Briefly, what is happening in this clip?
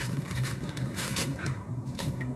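Handling of an opened detergent-powder sachet and a container.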